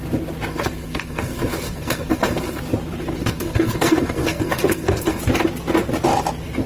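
Irregular plastic clicks and knocks as the top housing of a Saeco Xsmall espresso machine is worked loose by hand, the loudest knock about four seconds in.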